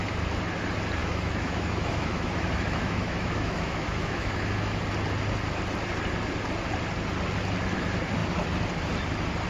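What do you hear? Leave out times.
Fast-flowing creek water rushing over rocks, steady throughout, with the low steady hum of a Land Rover Discovery 1's 300Tdi four-cylinder turbodiesel crawling slowly down a rock step toward the water.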